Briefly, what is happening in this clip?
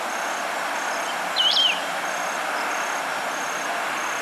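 Outdoor rural ambience.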